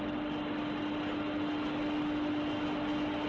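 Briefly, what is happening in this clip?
Sawdust rotary dryer line machinery running: loud, steady machine noise with a constant hum.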